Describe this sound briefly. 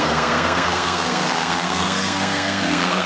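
Vehicle engine running, its pitch rising and falling several times.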